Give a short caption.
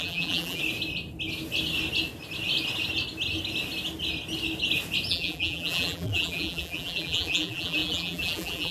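A flock of baby chicks peeping continuously, many high-pitched peeps overlapping without a break.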